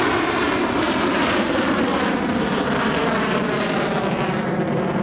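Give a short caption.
F-22 Raptor jet engines running hard as the jet climbs away, the noise sweeping downward in pitch like a phasing whoosh. The high end fades as it recedes.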